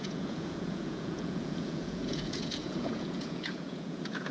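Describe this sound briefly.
Wind gusting on the microphone over a steady wash of surf, with scattered light clicks and rustles as a hooked sea bass and lure are handled.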